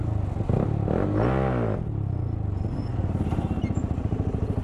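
Yamaha R15 V3's single-cylinder engine running while riding, with a brief rise and fall in revs about a second in.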